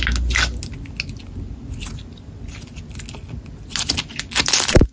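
Glossy, very stretchy slime being pressed and pulled by hand: sticky clicks and crackles, fainter in the middle, then a louder run of crackles with a short pop-like burst near the end.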